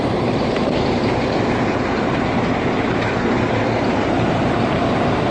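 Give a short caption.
Steady, even noise of vehicles in a busy car park, with a few short clicks.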